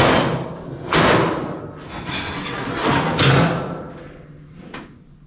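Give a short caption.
A sheet-steel roof skin knocking and clunking against a car body shell as it is handled and set in place.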